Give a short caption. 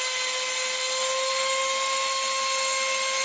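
Compact electric trim router with a bearing-guided bit switched on and running at a steady high whine while trimming the overhanging Formica laminate flush with the table edge.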